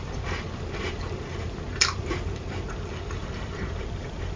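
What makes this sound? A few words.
eating cereal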